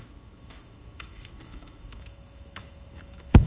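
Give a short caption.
Computer keyboard keys clicking in scattered, uneven typing.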